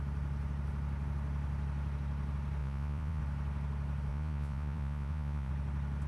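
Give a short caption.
Scania G 480 truck's six-cylinder diesel engine running at low, steady revs as the truck manoeuvres slowly.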